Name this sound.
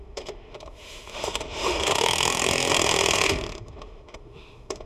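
impact wrench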